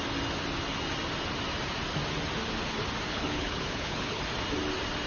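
Steady roar of a large multi-tiered waterfall, the water crashing down over several rock tiers into pools.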